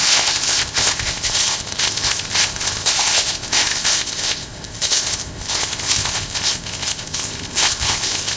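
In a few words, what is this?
plastic bag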